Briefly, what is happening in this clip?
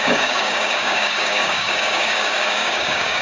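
Small electric motor whining steadily as the trailer's tongue jack is retracted, with a couple of sharp clicks.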